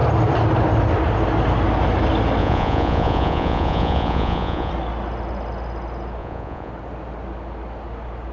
Loggin Truck Passing, Liscomb Game Sanctuary
Logging truck passing through the Liscomb Game Sanctuary. April 24th 2010 1143hrs.
Nova Scotia, Canada